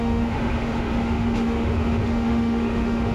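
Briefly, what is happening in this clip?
Seibu 2000-series electric train heard from on board: the traction motor whine, a steady tone that slowly rises in pitch as the train gathers speed, over a continuous rumble of wheels on rail.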